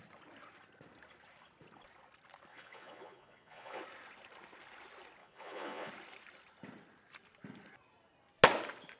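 Water splashing and sloshing as a man wades into a pond and bathes, with louder splashes about four and six seconds in. Near the end comes a single sharp knock, the loudest sound of all.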